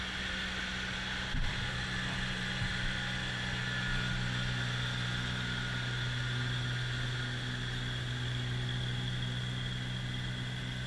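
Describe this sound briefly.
Kubota BX2660 compact tractor's three-cylinder diesel running steadily under load while its front-mounted snowblower clears snow.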